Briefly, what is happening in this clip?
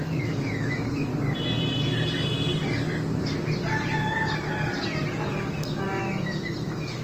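Birds chirping repeatedly.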